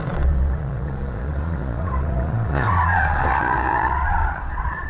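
A Chevrolet Corvette's engine revving hard as it pulls away. About three seconds in, its tyres squeal for roughly two seconds as the car loses grip and spins out.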